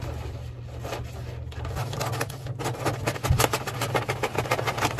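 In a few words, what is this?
wrapping paper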